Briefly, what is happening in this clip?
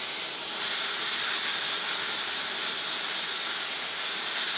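Compressed air hissing steadily from a pneumatic blow gun held at a hole in a steel axle brace.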